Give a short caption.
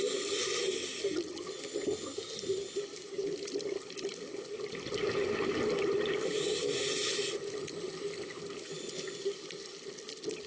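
A scuba diver breathing underwater through a regulator.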